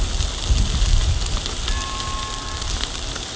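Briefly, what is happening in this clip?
Ribeye steaks sizzling on a hot cast iron grill grate over charcoal.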